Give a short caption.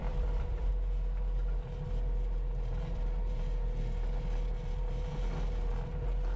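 Vehicle engine running at a steady speed, with a constant whine over a low rumble, while driving along a gravel driveway.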